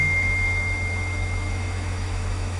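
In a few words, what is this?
chime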